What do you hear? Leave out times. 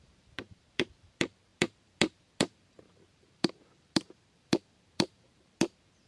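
A small hatchet knocking a thin wooden stake into packed dirt in a long run of sharp, separate blows.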